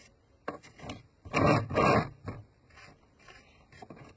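Paintbrush scrubbing oil paint onto a plastic model tank in a few short strokes, the two loudest close together about one and a half seconds in, with light taps between.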